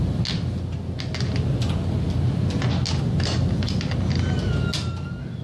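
Small plastic caps of a Munsell hue test clicking and tapping as they are picked up and set into a plastic tray, a string of irregular sharp clicks over a steady low hum.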